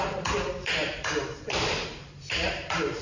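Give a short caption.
Tap shoes striking a wooden studio floor in a Shim Sham tap routine: rapid, rhythmic metal taps in phrases.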